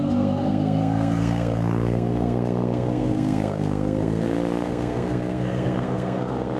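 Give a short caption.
A motor vehicle engine running close by.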